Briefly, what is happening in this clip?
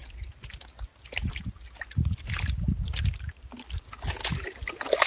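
Feet and hands squelching and sloshing through thick wet mud and shallow muddy water, with irregular splashes and trickles of water.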